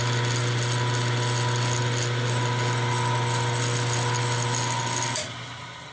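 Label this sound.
drill press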